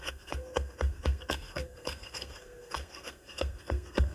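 Buck Comprede axe blade scraping and shaving strips of red cedar bark off a stick to make tinder: a quick, irregular run of short rasping scrapes and clicks.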